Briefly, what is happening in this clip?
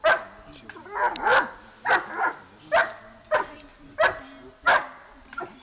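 German shepherd dog barking at a helper in a blind, a hold-and-bark.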